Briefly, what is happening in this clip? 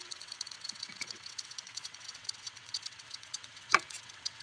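A road vehicle passing.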